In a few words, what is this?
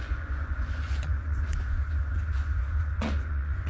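ratchet wrench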